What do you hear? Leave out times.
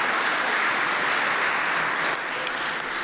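Audience applauding.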